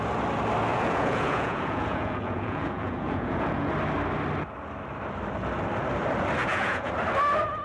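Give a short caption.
Heavy truck diesel engines running hard as a Scania 142 and an Iveco Turbostar race side by side.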